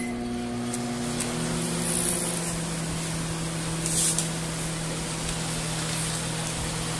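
Philco microwave oven with its outer cover off, started with a short keypad beep and running a test heat on a cup of water with a steady electrical hum; a deeper hum joins about one and a half seconds in. It is the first run after its burnt-out magnetron was replaced with a new Galanz one.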